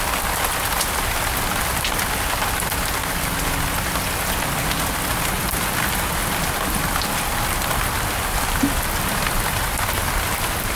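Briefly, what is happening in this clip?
Steady rain falling on several kinds of surfaces, with scattered individual drops ticking sharply through the even hiss.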